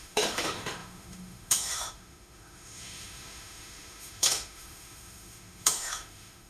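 A metal spatula scraping and clanking against a metal wok (kadhai) as cooked vegetables are scooped out into a steel bowl: four separate scrapes, spaced unevenly, over a faint steady hum.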